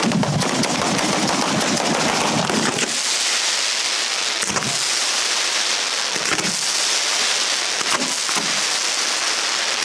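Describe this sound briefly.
Batteria bolognese ground firework barrage: firecrackers going off in a dense, unbroken rattle.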